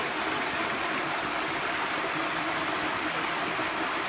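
Shallow stream water running steadily over rock, an even rushing hiss.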